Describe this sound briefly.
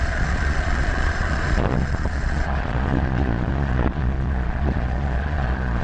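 Steady rumble and hiss of wind on the microphone with road noise, as from riding a bicycle.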